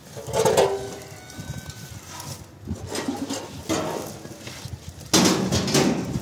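Farm animals calling: a loud call about half a second in, smaller ones after it, and a longer loud call near the end.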